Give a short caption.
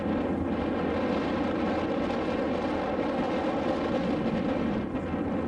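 Motor launch's engine running steadily, with wind buffeting the microphone.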